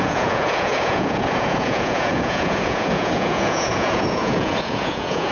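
CNR Changchun DKZ16 subway train running into an underground station platform: a steady loud rush of wheels on rail, with clicks over the rail joints and brief high squeals a little past the middle.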